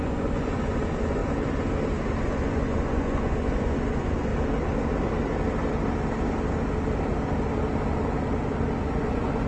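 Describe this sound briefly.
Steady mechanical drone of a vessel's engines and machinery, a constant low hum that holds level throughout.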